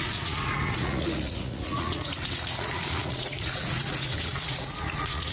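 Water running from wall taps and splashing off hands and a tiled floor.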